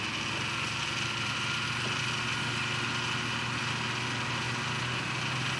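Snowmobile engine running at a steady speed, heard from on board while riding along a snow trail.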